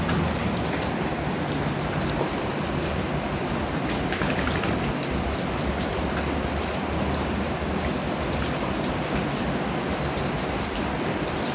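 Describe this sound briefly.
Steady rain falling, with scattered sharper drip ticks over the even hiss.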